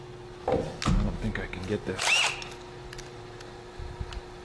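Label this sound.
drill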